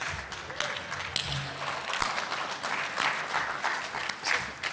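Audience applauding, with about five sharp, separate claps close to the microphone standing out from it.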